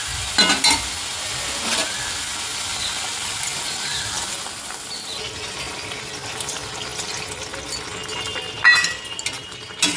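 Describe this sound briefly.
Metal spatula stirring and scraping soya chunks and potatoes in a sizzling pan.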